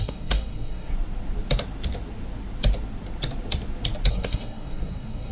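Computer keyboard keys pressed one at a time at an uneven pace, about fifteen sharp clicks with short bunches of quick strokes, as a date is typed into a form.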